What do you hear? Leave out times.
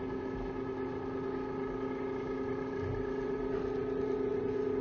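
Tabletop stone wet grinder running steadily, its motor hum a constant drone with a few fixed tones as the stone rollers churn thick almond butter in the spinning drum.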